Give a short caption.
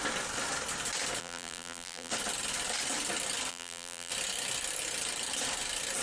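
Bicycle 1x11 drivetrain spun by hand in a repair stand: the chain running over a 38-tooth narrow-wide chainring and an 11–42 cassette through a Shimano GRX rear derailleur, with many sharp irregular clicks and clatters as it is shifted through the gears.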